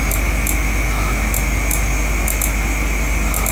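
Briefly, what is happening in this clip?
Computer mouse clicking: about four pairs of sharp, light clicks, each a press and release, over a steady electrical hum and hiss.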